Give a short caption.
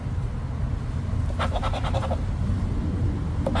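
A poker-chip scratcher scraping the coating off a scratch-off lottery ticket. It comes in three short bursts of quick back-and-forth strokes.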